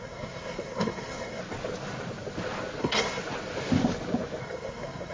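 Gas cooker ring hissing steadily under a simmering pot, with a click about a second in, a sharper clack about three seconds in and a couple of dull knocks just after.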